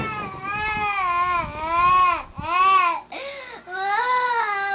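A young boy crying loudly in pain from a wound on his ankle: a string of long wails that rise and fall in pitch, the loudest about three seconds in.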